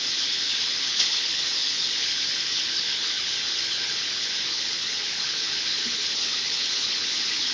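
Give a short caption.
Steady hiss.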